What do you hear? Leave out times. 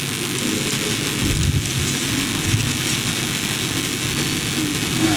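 Indistinct murmur of many voices from a seated crowd, over a steady hiss.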